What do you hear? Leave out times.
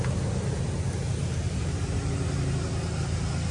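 Several supercar and hypercar engines running at low speed as the cars roll past in a line, their notes overlapping and rising and falling with small blips of throttle.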